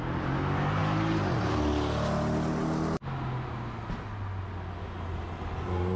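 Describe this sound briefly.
A string of cars accelerating past on a wet road, with tyre hiss. The engine notes climb and drop back as they change gear, and the sound breaks off and restarts several times.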